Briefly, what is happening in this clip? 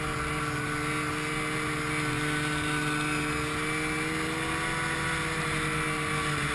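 Snowmobile engine running steadily while riding, its pitch drifting gently up and down with the throttle.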